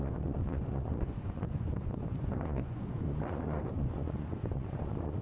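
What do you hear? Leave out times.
Loud wind noise buffeting the microphone of a camera on a moving bicycle.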